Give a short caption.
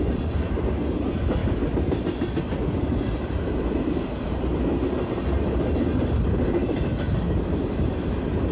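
Empty railroad tank cars of an ethanol train rolling steadily past, their wheels rumbling and clicking over the rail joints in a repeating rhythm.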